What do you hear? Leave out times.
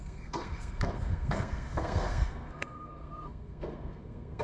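Sounds from a fishing boat: a steady low hum under scattered knocks and handling clatter.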